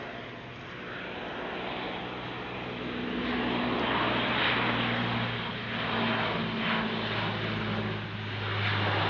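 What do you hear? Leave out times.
Alenia C-27J Spartan's twin Rolls-Royce AE 2100 turboprop engines and six-blade propellers running in flight, a steady low propeller hum with engine noise.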